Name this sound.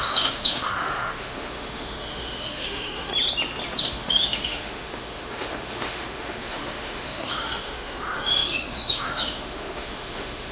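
bird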